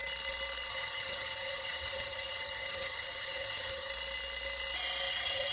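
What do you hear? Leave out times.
Alarm clocks ringing loudly and without pause, several ringing tones layered together.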